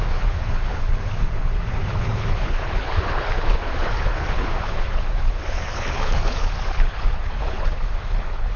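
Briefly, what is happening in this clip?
Shallow waves washing up and draining back over wet sand at the water's edge.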